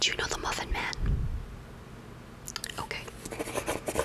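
Soft close-microphone whispering, with light scratches of a pencil writing on paper on a clipboard near the end.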